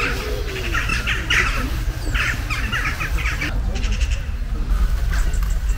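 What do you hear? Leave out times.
Birds chattering and calling continually.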